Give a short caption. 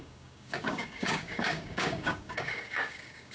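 Hand work on a truck's transmission cooler line fitting: metal rubbing, scraping and clicking as the line is worked at after its spring clip is removed.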